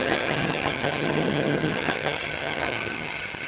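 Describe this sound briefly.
Passenger coaches of a train rolling past at speed, a dense rush of wheels on rail with a thin steady whine, and sharp clicks over the rail joints. The noise falls away steadily as the tail of the train moves off.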